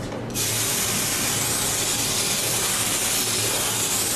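Sulky KK2000 aerosol spray adhesive hissing from the can in one long steady spray that starts about half a second in, spray basting the backing to the quilt top.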